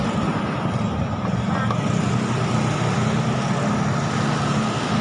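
Motor scooter engines running at low speed in slow, crowded traffic: a steady hum with a thin steady whine above it.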